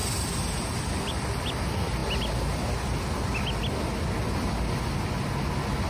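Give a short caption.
Ducklings peeping: short, high peeps in scattered little runs of two or three, over a steady low background rumble.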